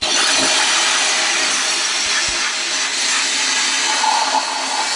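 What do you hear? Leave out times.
Sandblast cabinet blasting.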